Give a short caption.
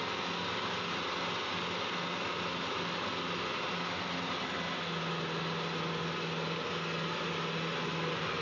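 Tractor diesel engine running steadily as it drives through deep mud, heard from the driver's seat with the hood just ahead.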